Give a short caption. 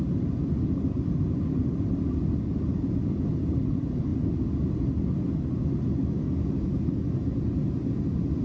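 Steady low rumble of a Boeing 737 cabin in flight: engine and airflow noise, even throughout.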